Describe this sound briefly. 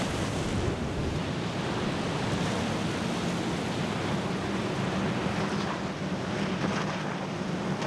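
Outboard motors of passing powerboats running, the engine hum rising and falling in pitch, over the hiss of breaking surf and wind on the microphone.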